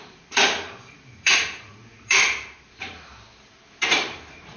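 Powered stair-climbing hand truck's climbing mechanism cycling, giving a sharp clunk about once a second, each dying away quickly, one of them softer.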